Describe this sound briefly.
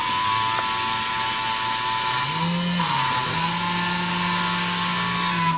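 Small electric motors on the Surveyor YARB blimp's gondola spinning its propellers: a steady high whine with hiss.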